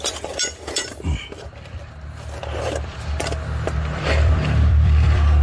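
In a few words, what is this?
ratchet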